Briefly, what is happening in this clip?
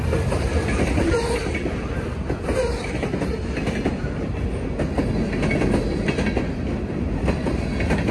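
Freight train cars rolling past on a steep grade: a steady rumble of steel wheels on rail, with repeated clicks as the wheels cross the rail joints.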